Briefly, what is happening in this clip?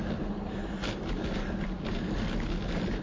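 Wind buffeting the camera microphone while cycling: a steady low rumble with road noise.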